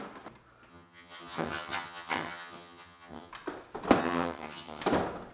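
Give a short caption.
A plastic-bodied electric pressure washer scraping and clunking against its metal wall-mount bracket plate as it is slid on and off, in a string of separate knocks.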